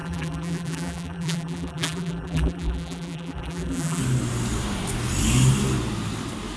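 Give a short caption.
A motor vehicle's engine running close by in street traffic.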